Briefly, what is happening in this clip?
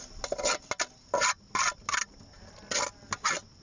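Metal utensil scraping and clinking against the inside of a metal cooking pot, about a dozen sharp, uneven scrapes and knocks, while snails in broth are scooped out.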